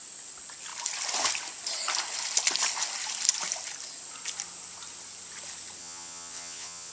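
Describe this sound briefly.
Pool water splashed by a child swimming.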